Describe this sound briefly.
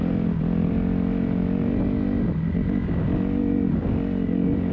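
Dirt bike engine running under throttle while riding a rough grass and dirt trail.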